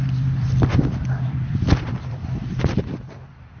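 Three sharp hits about a second apart, the middle one loudest, from a knife being swung down and striking the grassy ground; one is a hard hit. A steady low hum runs beneath them and fades about three seconds in.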